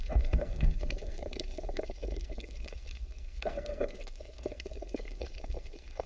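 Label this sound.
aquarium water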